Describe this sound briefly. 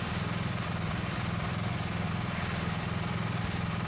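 Small portable concrete mixer running, its motor giving a steady, rapid low pulsing hum.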